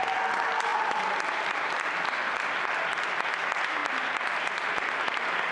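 Audience applauding steadily, a dense mass of hand clapping, at the close of a karate kata performance.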